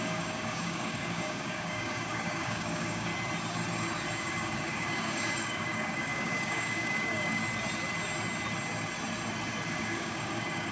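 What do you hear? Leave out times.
A helicopter's turbine engine running steadily on the ground, a constant rushing noise with a thin high whine and no clear rotor beat.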